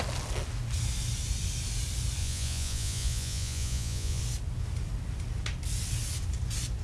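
Aerosol spray can hissing: one long spray of nearly four seconds starting about half a second in, then a couple of short bursts near the end.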